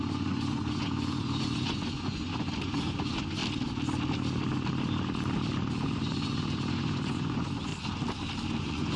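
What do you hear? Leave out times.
Kawasaki Vulcan 1600's V-twin engine running steadily under way. Its pitch steps up or down a few times as the throttle or gear changes, over a steady rush of higher noise.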